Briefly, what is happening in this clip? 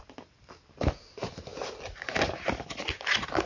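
Cardboard retail box being opened and handled, and its contents slid out.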